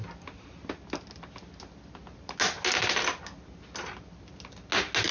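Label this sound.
pen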